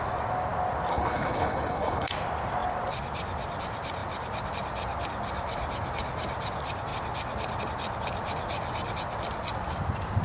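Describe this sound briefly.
A small axe striking and splitting dry sticks against a log.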